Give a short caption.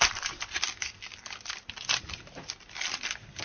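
Foil trading-card pack wrapper being torn open and crinkled by hand, a run of irregular crackles and rips.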